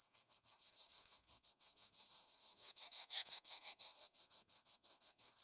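Greater coucal nestlings begging for food as the parent feeds them: a rapid, high-pitched hissing call pulsing about seven or eight times a second.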